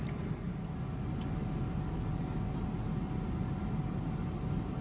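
Steady low rumble from inside a moving vehicle, with a faint steady whine above it.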